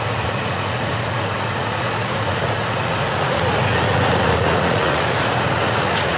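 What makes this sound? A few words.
SUV engine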